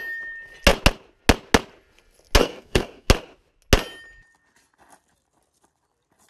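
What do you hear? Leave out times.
CZ Shadow 2 pistol fired rapidly in strings of two to four shots.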